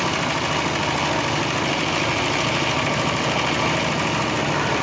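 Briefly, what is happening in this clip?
A small vehicle engine running steadily at low speed, heard from on board.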